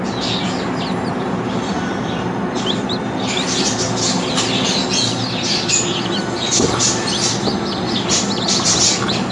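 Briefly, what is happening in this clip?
Hatching chick peeping.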